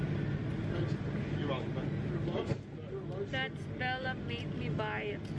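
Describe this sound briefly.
Steady low hum of supermarket refrigerated display cases.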